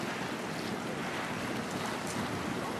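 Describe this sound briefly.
Wind buffeting the microphone over choppy, whitecapped water, with small waves breaking and splashing in a steady rush.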